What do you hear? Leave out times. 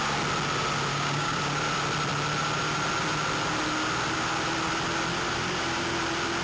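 Dirt-track race car's engine running hard at race pace, very loud from inside the cockpit, its pitch rising and falling slowly as the car goes down the straights and through the turns.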